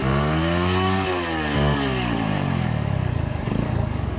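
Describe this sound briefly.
Suzuki Raider R150's single-cylinder four-stroke engine revved again and again through an Exos X6 aftermarket muffler, its pitch rising and falling with each throttle blip.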